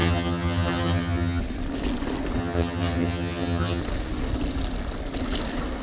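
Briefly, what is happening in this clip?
Mountain bike rolling fast down a rocky dirt trail: wind buffeting the microphone over a steady rumble of tyres on dirt and gravel, with scattered knocks and rattles from the bike over rocks.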